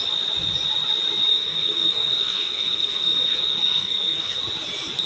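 A steady high-pitched whine holds at one pitch throughout over a soft hiss, with a brief knock near the end.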